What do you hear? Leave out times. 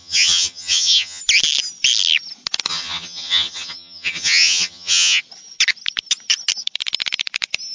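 Recorded swiftlet calls.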